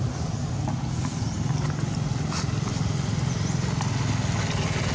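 A motor engine running steadily, with an even low pulsing hum that grows louder toward the end, and a few faint clicks.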